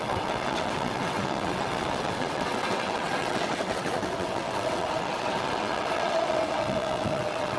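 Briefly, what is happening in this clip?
Freight train of railway tank cars rolling past close by: a steady rumble with the clickety-clack of the wheels over the rail joints.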